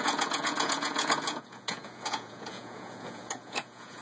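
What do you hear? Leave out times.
Antique 1917 Singer 66-1 sewing machine, hand-cranked, stitching through six layers of denim with a rapid, even clatter.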